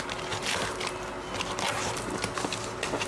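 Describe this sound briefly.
Cardboard shipping box being opened by hand: packing tape and cardboard flaps crinkling, with a few sharp clicks and taps scattered through.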